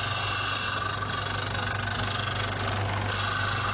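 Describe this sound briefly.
Ferm bench disc sander running with a steady motor hum, and a hissing scrape whenever a small workpiece is pressed against the spinning sanding disc.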